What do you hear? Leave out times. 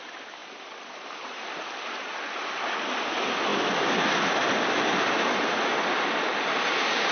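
Ocean surf washing onto a beach.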